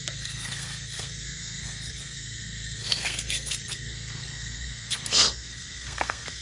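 A steady high outdoor hiss. A cluster of short rustles and scrapes comes about two and a half to three and a half seconds in, and a louder brief swish about five seconds in, as a long telescopic fishing pole is lifted and swung out.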